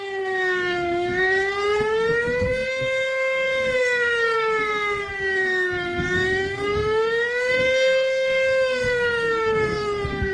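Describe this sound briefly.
American Signal Corporation OM-102 electromechanical outdoor warning siren sounding.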